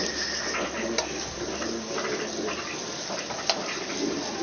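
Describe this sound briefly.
Hot oil sizzling and crackling steadily as strips of food shallow-fry in a pan, with a few sharp clicks of a metal utensil against the pan.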